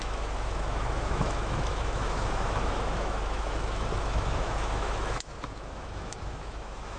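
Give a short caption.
Okonomiyaki sizzling in a cast iron skillet over a campfire, a steady hiss with scattered sharp crackles from the burning wood.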